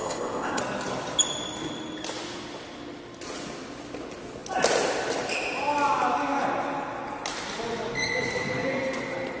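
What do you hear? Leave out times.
Badminton play in a reverberant sports hall: sharp racket strikes on the shuttlecock at irregular intervals, with short squeaks of shoes on the court floor and voices in the background.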